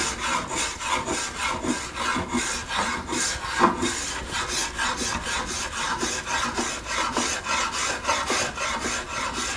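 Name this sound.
spokeshave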